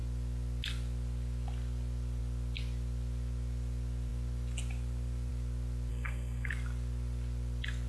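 Small wet mouth sounds of eating an ice cream bar, about six brief smacks and clicks as she licks and bites it, the sharpest about half a second in. A steady low hum lies underneath.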